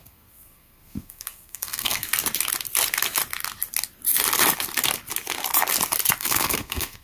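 Foil booster pack wrapper being torn open and crinkled: crackling tearing and crinkling starting about one and a half seconds in and lasting about five seconds.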